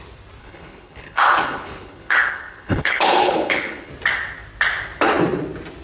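Table tennis ball bouncing on a hardwood floor: about eight sharp knocks, irregularly spaced over some four seconds, each ringing out in the echoing hall.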